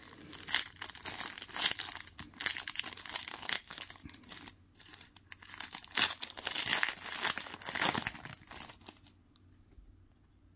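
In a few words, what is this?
foil wrapper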